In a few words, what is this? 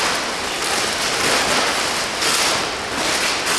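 plastic bag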